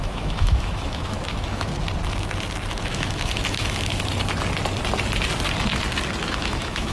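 Outdoor ambience: a low rumble of wind on the microphone, with many faint crackling ticks scattered throughout that are densest around the middle.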